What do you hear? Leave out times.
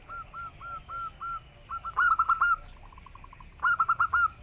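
Local zebra dove (perkutut) cooing: repeated phrases of rapid, staccato coo notes, over and over. Short loud phrases alternate with longer, softer runs of evenly spaced notes.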